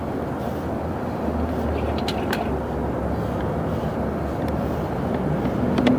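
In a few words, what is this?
rumble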